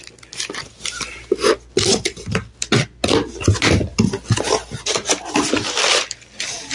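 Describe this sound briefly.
Cardboard shipping box and its packing paper being handled: irregular rustling, scraping and tearing as the flaps are moved and the paper is pulled about.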